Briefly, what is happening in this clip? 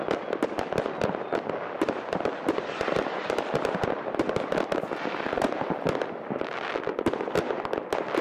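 Many fireworks going off at once: a dense, continuous barrage of bangs and crackling from aerial shells and firecrackers, with no break.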